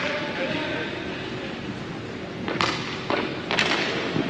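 Background voices of spectators at a game, with about four sharp knocks or thuds from play in the second half.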